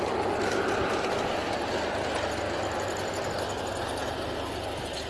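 Model train running along its track, a steady mechanical running noise.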